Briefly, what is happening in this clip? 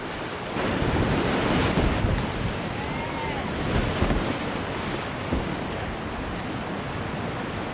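Whitewater rapids rushing and churning around a kayak, heard up close from the boat as it paddles through the white water.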